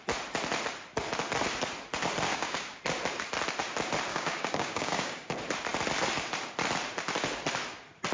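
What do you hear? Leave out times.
New Year's Eve firecrackers going off in a dense, continuous crackle of rapid bangs.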